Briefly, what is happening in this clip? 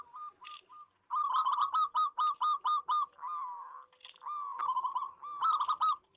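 Zebra dove (perkutut) singing.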